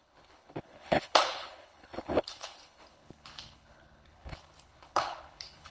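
Butcher knife working along the backbone of a hanging deer carcass, with a few sharp knocks and scrapes as the blade meets bone. The loudest knock is about one and a half seconds in, with smaller ones after it.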